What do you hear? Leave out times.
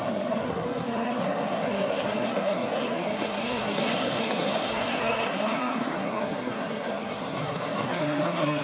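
Claas Jaguar 970 self-propelled forage harvester chopping wheat for silage, its engine and chopping drum running steadily under load with a constant whine, together with the tractor hauling the trailer alongside. A rushing hiss swells and fades a few times.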